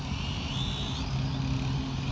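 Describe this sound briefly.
UdiR/C Petrel FPV drone flying low, its motors and propellers buzzing with a whine that rises and falls in pitch again and again.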